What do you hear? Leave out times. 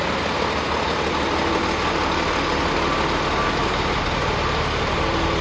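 Scania R440 tractor unit's 13-litre straight-six diesel idling steadily.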